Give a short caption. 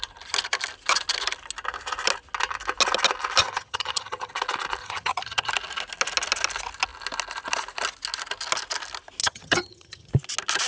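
Socket tool on a long extension with a swivel, loosening the 8 mm bolts of a fuel pump retaining plate.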